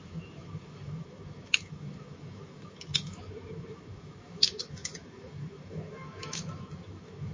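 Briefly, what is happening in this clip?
Dry bar soap being cut with a small metal blade: about fifteen crisp snaps and cracks at irregular intervals as chips break off, over soft scraping.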